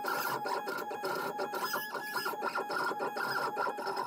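Shapeoko XXL CNC's stepper motors driving the gantry as it draws with a pen. They make a faint printer-like whine in steady tones that stop and start with many short clicks as each short stroke changes direction.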